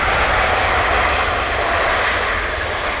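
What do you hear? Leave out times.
Boeing 777-300ER's GE90 turbofan engines running as the airliner rolls along the runway. The jet noise is steady.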